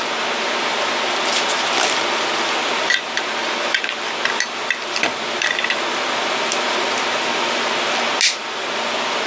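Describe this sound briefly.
Handling noise from a JMK freeskate and its plastic flashlight mount.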